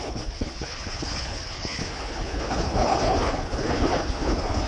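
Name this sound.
snowboard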